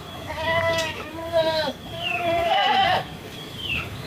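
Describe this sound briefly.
An animal bleating again and again.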